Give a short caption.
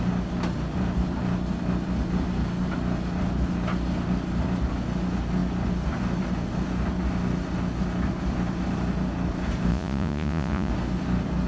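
A steady, unchanging low hum.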